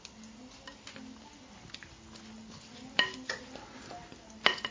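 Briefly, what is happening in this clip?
Silicone spatula scraping brownie batter around a glass mixing bowl, with about five sharp clicks as it knocks against the glass.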